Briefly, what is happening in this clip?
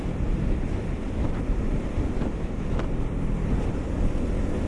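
Wind buffeting the rider's camera microphone on a moving Yamaha Lagenda 115ZR underbone motorcycle, a loud steady rush over the bike's engine, cutting in suddenly.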